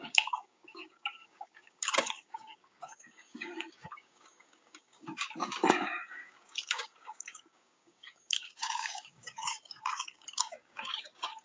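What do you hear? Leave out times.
Close-up chewing and mouth sounds of a person eating McDonald's chicken nuggets and fries, with irregular small crunches and wet clicks.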